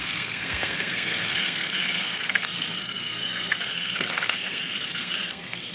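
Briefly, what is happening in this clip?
Motorised toy train running on plastic track, its small geared motor whirring with a clicking rattle.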